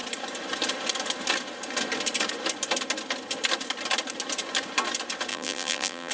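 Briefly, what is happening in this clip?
Heavy rain and hail from a supercell core pelting the roof and windshield of a vehicle, heard from inside the cabin as a dense, continuous clatter of impacts.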